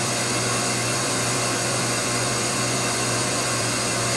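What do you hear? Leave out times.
Steady low hum over a constant hiss of machine or room noise.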